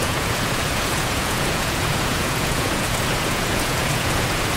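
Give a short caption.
Steady rain recording, an even wash of rainfall with faint drop ticks, used as the audible cover track of a subliminal audio.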